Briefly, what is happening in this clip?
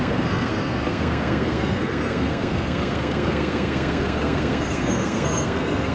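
City street traffic: a steady noise of vehicles on the road with a low engine hum underneath.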